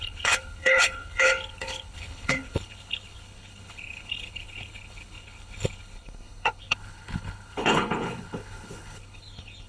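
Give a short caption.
A spatula and a pan clink and scrape against a pot of rice pilaf as it is dished up and sauced.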